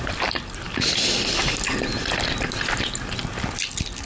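Close-up eating sounds: biting and chewing a sauce-glazed barbecue chicken drumstick, with irregular wet clicks and smacks and a brief louder burst about a second in.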